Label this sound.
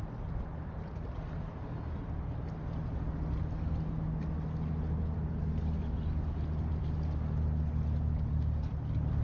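boat engine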